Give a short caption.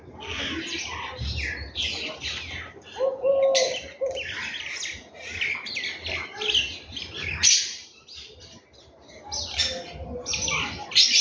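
A chorus of small birds chirping and twittering, many calls overlapping.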